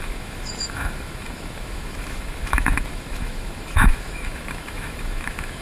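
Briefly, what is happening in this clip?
Handling noises aboard a kayak.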